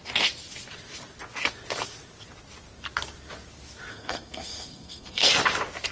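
Paper pages and tucked cards of a handmade junk journal being turned and handled by hand: soft scattered rustles and light flaps, with a sharper page flap at the start and another about five and a half seconds in.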